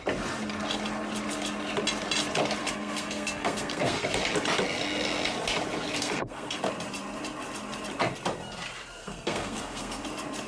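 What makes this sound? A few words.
film editing machine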